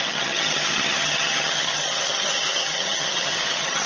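Electric hand blender running steadily on its chopper-bowl attachment, chopping onion. The bowl is packed with two large onions, so the pieces at the top don't reach the blades.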